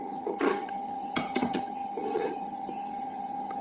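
Scissors snipping through a strip of floral tape about half a second in, followed by a few light clicks and rustles as the tape is handled, over a steady background hum.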